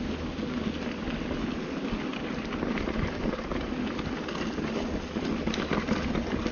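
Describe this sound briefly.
Mountain bike rolling fast along a rough dirt trail: steady tyre noise over dirt and stones.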